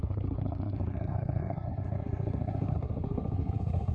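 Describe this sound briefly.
Low-flying helicopter passing close: rapid, steady rotor-blade chop with a turbine whine.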